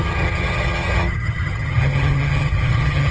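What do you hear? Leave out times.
2009 MINI John Cooper Works Convertible on the move, heard from its rear bumper: heavy wind and road rumble under the exhaust note of its turbocharged four-cylinder. Several times the engine pitch climbs as it accelerates through the gears, with short breaks at the shifts.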